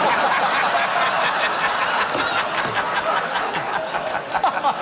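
Studio audience laughing at a joke, a dense burst of crowd laughter that dies down near the end.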